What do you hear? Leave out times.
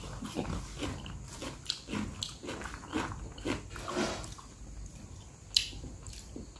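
Close-up eating sounds: chewing and biting.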